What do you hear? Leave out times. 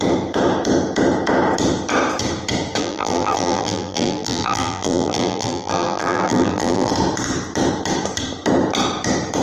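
Wooden pestle pounding in a wooden mortar, crushing garlic cloves with sugar and spice.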